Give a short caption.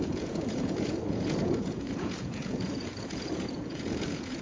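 Bicycle rolling over a brick-paved street, heard from a camera mounted on the bike: a steady rumble of the tyres on the pavers with small rattles from the bike.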